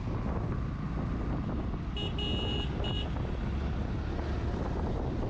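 Wind buffeting the microphone over the rumble of a moving motorcycle and heavy dump trucks on the road. About two seconds in, a high-pitched vehicle horn beeps three times in quick succession.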